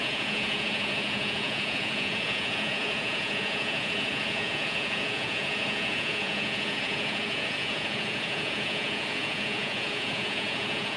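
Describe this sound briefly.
Cummins 6BT diesel engine running steadily at constant speed, its belt drive and pulleys turning, with an even high-pitched whir over the engine note.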